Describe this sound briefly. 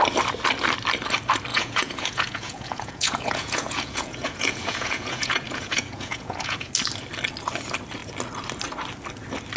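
Close-miked biting and chewing of an andouille sausage coated in seafood boil sauce: continuous wet, sticky mouth clicks and smacks.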